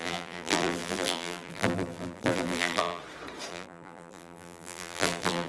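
Cardboard packaging inserts being pulled out of a box: scraping, rubbing and knocking of cardboard in bursts, busiest in the first three seconds, with a lull and another burst about five seconds in.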